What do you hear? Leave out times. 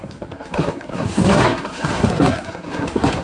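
A toy RC car being pulled out of its cardboard display box: irregular rustling and scraping with a few sharp knocks as the car's body and wheels bump against the box.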